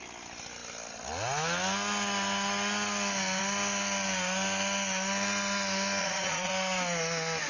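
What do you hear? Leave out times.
Stihl MS 170 two-stroke chainsaw running at high revs with a steady pitch. It dips briefly.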